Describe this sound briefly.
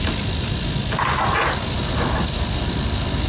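Small hobby servo motors of a 3D-printed robotic gripper whirring faintly in a few short spurts as the gripper is driven by a potentiometer knob.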